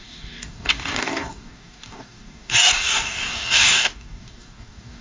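Cordless drill driving screws into a speaker mount in short runs: a brief one about half a second in, then two louder runs around two and a half and three and a half seconds in, the motor whine rising and falling with each trigger pull.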